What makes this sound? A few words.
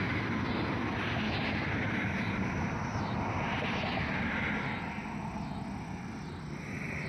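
engine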